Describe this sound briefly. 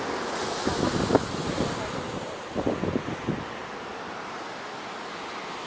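Wind blowing across the microphone over a steady rush of ocean surf.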